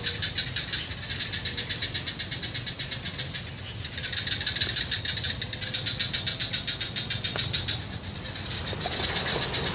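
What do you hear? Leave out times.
A chorus of calling animals at a tropical swamp.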